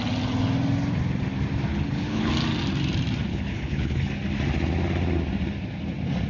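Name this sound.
car engine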